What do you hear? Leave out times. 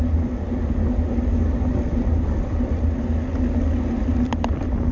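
Steady low rumble of wind and road noise from riding in a bicycle criterium race.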